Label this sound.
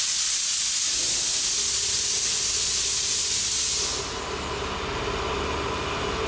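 machinery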